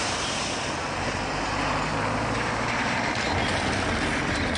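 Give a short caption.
Cars driving through a flooded ford, their tyres throwing up sheets of spray over a low engine sound and wind on the microphone. The splashing swells several times, and the sound changes abruptly between crossings.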